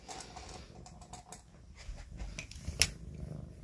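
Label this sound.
cat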